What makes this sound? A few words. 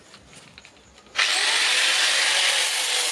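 angle grinder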